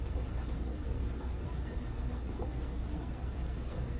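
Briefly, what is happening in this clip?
Water trickling and splashing lightly in a bucket as fish are netted out and moved to an aquarium, with scattered small drips over a steady low hum.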